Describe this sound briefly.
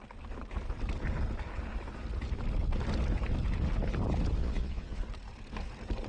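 Mountain bike ridden fast down rooty dirt singletrack: tyres rumbling over the ground, with frequent knocks and rattles from the bike as it hits bumps and roots.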